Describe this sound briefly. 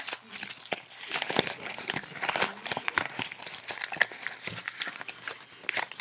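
A sheet of white printer paper being crumpled and handled.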